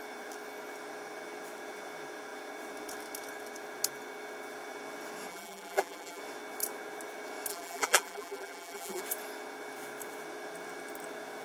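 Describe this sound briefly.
Small, irregular clicks and ticks of hard 3D-printed plastic parts being handled and fitted together, and a utility knife cutting print supports from a plastic part, over a steady background hum.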